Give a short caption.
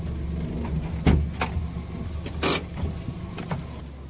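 A vehicle's engine idling steadily, with a handful of sharp knocks and clicks over it.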